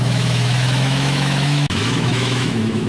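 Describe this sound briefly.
Old Jeep's engine running steadily under load as it drives through deep muddy water, with water splashing.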